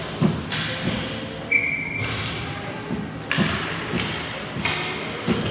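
Ice hockey goaltender's gear and skates moving in the crease: irregular thuds of pads and stick, each with a short scrape of skates on the ice.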